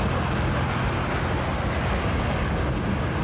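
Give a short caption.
Steady road traffic mixed with a Seoul Subway Line 4 train running over a steel arch bridge, with a low steady hum under a loud even hiss.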